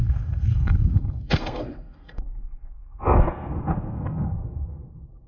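Two shotgun shots at flushed snipe, about two seconds apart; the second is the heavier report, with a short tail. Wind noise rumbles on the microphone before the shots.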